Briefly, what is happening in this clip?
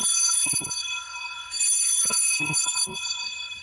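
Altar bells rung for the elevation of the host at the consecration.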